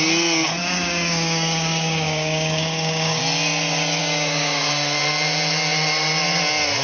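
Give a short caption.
Stihl MS 362 two-stroke chainsaw running at high revs while cutting through logs, its engine note dipping and rising again and again as the chain bites into the wood and frees up.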